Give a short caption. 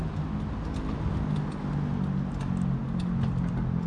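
Street traffic heard from a moving bicycle, with wind rumbling on the action camera's microphone.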